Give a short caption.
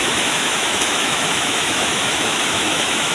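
Fast river rapids rushing over boulders: a steady, even noise of white water that does not change throughout.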